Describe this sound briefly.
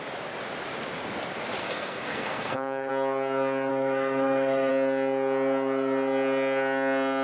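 Cruise ship's horn sounding two long, steady blasts.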